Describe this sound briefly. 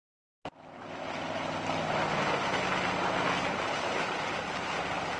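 Vintage motor runabout running at speed on calm water: a steady engine note under a loud, even rush of wake and spray.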